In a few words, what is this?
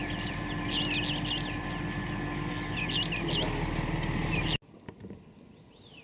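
bird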